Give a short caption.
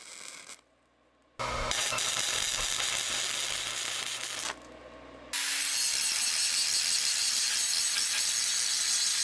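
Steel square-tube frame being fabricated: welding crackle.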